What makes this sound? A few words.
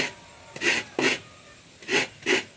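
scraping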